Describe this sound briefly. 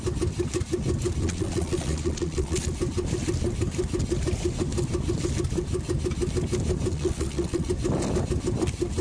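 Small engine of an outrigger fishing boat running steadily with a fast, even putter.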